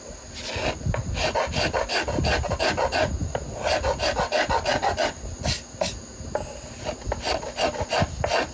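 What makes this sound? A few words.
wood scraper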